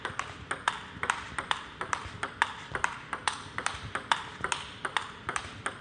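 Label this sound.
table tennis ball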